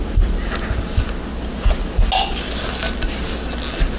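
Kitchen utensils and bowls being handled: several dull knocks, and one sharp ringing clink about two seconds in.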